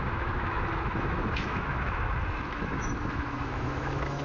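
Varla Eagle One dual-motor electric scooter riding along a road at speed: steady wind and road rush. A low steady hum comes in about three and a half seconds in.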